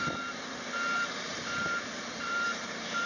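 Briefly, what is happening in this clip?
The backup alarm on a 1990 Champion 740A motor grader beeping steadily as the grader reverses, over the steady running of its Cummins L10 diesel engine.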